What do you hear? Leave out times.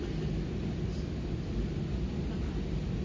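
Steady airliner cabin noise as the plane moves along the ground in heavy rain.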